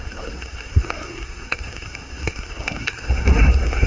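Kayak paddling in the rain: paddle and water sounds with a swell of low rumbling near the end, a knock about a second in, and scattered sharp ticks of raindrops hitting the camera. A few faint voice-like calls sound in the first second and a half.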